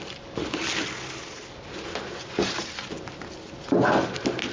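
Soft swishing and rustling of satin ribbon laces being drawn through the metal grommets and across the fabric of a steel-boned corset, with a louder swish and a small click near the end.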